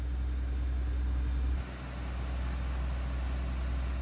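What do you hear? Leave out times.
Fire truck engine running steadily with a low rumble.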